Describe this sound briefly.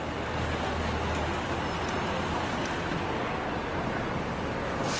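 Fire truck's diesel engine running as the rig pulls away.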